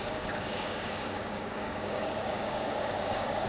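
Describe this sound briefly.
Household steam iron pressed and slid over a crochet lace motif on a padded surface: a steady low hum and soft rubbing, with a few light clicks.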